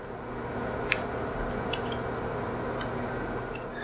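A few light ticks of multimeter probe tips touching the metal coil terminals of a magnetic contactor, the clearest about a second in, over a quiet steady room hum.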